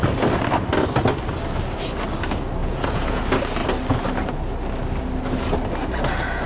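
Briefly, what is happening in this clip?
Heavy goods lorry's diesel engine running at low speed, heard from inside the cab, with frequent short clicks and knocks from the cab scattered through it.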